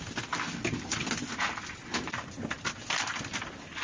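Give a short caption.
Dried maize kernels being shelled off the cob by hand, giving dense, irregular clicking and pattering as the kernels drop onto a woven tray.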